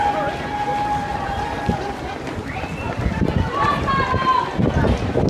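Footfalls of a crowd of runners passing on a road, with bystanders' voices calling out in long held cheers; the low thuds get busier in the second half.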